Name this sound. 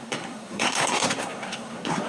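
LEGO bricks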